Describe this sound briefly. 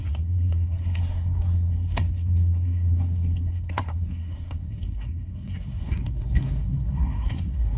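A person chewing mouthfuls of a soft sandwich, with wet mouth clicks scattered throughout, over a low hum that swells and fades.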